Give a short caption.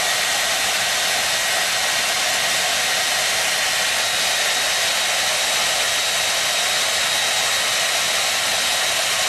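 Handheld hair dryer running steadily, a constant rush of blown air with a thin, high, steady whine from its motor.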